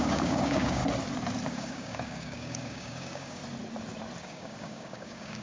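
Suzuki SX4 engine running as the car climbs a dirt slope, louder for the first second or two, then dropping away to a low, steady hum, with a knock about a second in.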